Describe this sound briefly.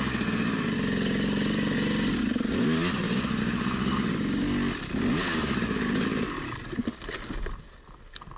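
A freshly rebuilt 2011 Yamaha YZ250's single-cylinder two-stroke engine revving up and down over rough trail.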